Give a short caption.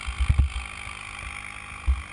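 A rider towed through snow behind an ATV.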